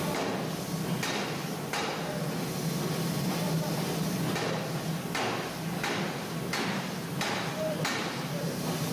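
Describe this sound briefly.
Steam forging hammer striking a red-hot steel billet on its anvil, about nine heavy blows: three in quick succession.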